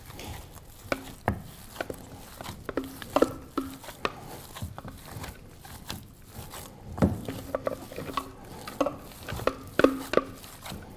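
Kibbeh dough being kneaded by hand and stirred with a wooden spoon in a stainless steel mixing bowl: soft squelching, with scattered scrapes and knocks of the spoon against the bowl, some with a brief ring from the metal.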